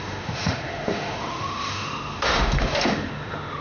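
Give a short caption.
A siren wailing in slow, rising-and-falling sweeps, faint under the room.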